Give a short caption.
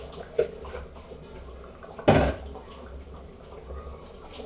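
Soup being stirred in a metal pot, the liquid sloshing, with four sharp clinks of a spoon or ladle against the pot.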